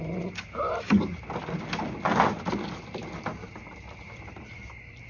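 Golden retriever puppies rooting about in a kiddie-pool ball pit: light clicks and rustles of the plastic balls, with short puppy calls near the start and about half a second in. A steady high drone, typical of night insects, runs underneath.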